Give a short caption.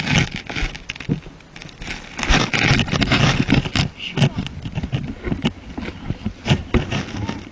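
Irregular scraping and rustling close to the microphone, with several sharp knocks: contact noise of the camera against gravel, dirt and plastic.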